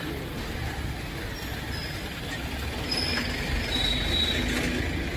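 Onion pakoda deep-frying in a large black kadai of hot oil, a steady sizzling hiss. It runs over a low street rumble that swells about three seconds in, with a few brief high squeals.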